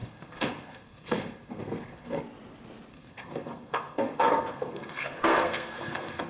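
Irregular knocks and clunks of parts being handled and adjusted on a manual wood lathe, growing louder near the end, with one sharp metallic clack about five seconds in that rings briefly.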